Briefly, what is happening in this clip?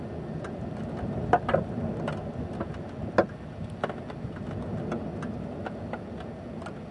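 Black spruce forest burning at close range: a steady low rush of flame with scattered sharp crackles and pops.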